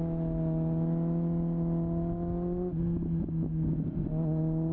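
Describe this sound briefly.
Kawasaki Z900's inline-four engine through a LeoVince LV10 aftermarket exhaust, ridden with the sound recorded on board. It accelerates through the gears.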